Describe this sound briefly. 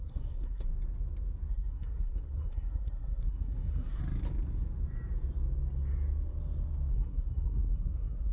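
Steady low rumble of a car driving through city traffic.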